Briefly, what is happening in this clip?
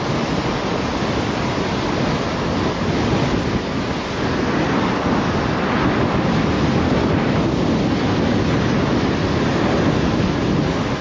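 Steady, loud rushing of wind buffeting the microphone, mixed with the wash of surf.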